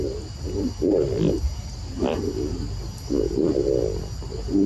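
A macaque making a series of about five short, low grunts over a few seconds, the loudest about a second in. A faint steady high whine sits underneath.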